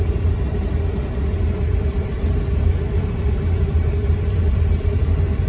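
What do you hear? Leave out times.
Moving car heard from inside the cabin: a steady low rumble of road and engine noise, with a faint steady hum above it.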